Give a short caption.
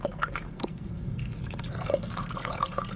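Water dripping and splashing back into a clay pot as handfuls of small fish are squeezed and rinsed by hand, with scattered small drips and splashes.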